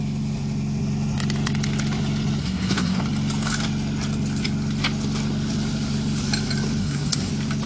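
Portable fire pump's engine running steadily at idle while metal hose couplings are clanked and snapped onto it, many sharp knocks over several seconds. Near the end the engine note changes as the throttle is opened.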